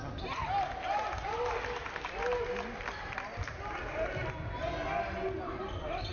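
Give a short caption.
A basketball bouncing on a hardwood gym floor during live play, with many quick knocks, mixed with shouting from players and spectators across a large gym.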